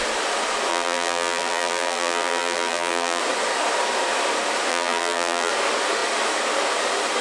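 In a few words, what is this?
hair dryer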